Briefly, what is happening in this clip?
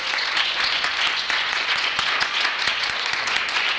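Audience applauding.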